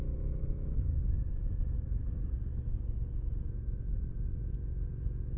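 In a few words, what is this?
motorcycle engine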